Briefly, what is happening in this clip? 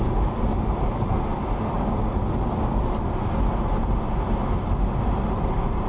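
Audi TT RS's 2.5 TFSI five-cylinder engine accelerating hard, pitch climbing and dropping back at each upshift, over steady tyre and road noise.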